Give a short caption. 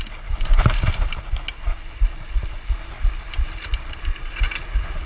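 Mountain bike being ridden over rough trail: a steady low rumble and rattle from the bike.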